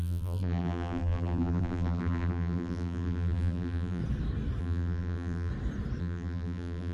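Wind buffeting the phone's microphone, an uneven low rumble that starts abruptly about half a second in.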